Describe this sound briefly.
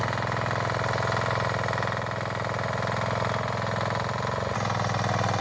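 Kisan Kraft KK-IC-406D power weeder's single-cylinder diesel engine running steadily under load while its rotary tines churn loose soil.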